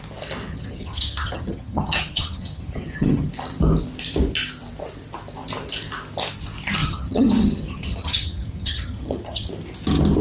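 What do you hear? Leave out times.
Close, wet chewing and lip-smacking of people eating rice and dal by hand, with fingers squishing and mixing the food on a steel plate. The sound is a string of short, irregular smacks and squelches.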